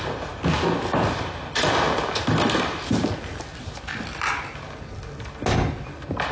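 Objects being handled and rummaged through: a string of light knocks and taps, with one sharper thud near the end.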